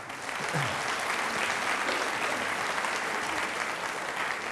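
Audience applauding, the clapping swelling in just after the start, holding steady and dying down near the end.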